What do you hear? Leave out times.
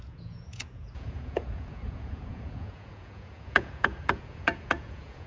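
Knife blade chopping into a green wooden stick to carve it to a point.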